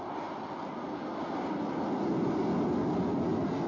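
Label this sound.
jet engine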